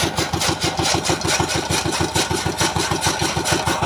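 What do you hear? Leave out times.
Powered chaff cutter running and chopping bundles of dry fodder stalks, a fast, even run of chops over the machine's steady drive.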